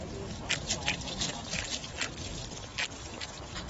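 Mute swan and greylag goose tearing grass with their bills: faint, irregular crisp snips and crunches, a couple a second.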